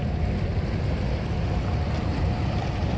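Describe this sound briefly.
Steady rushing of river water from a dam releasing water, an unbroken noise with a deep rumble underneath.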